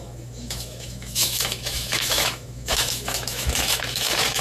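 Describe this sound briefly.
Packaging crinkling and rustling as it is handled: a few faint ticks.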